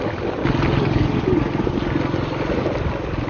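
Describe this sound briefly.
Jet airliner engines running at a distance as a steady low rumble, with wind buffeting the microphone.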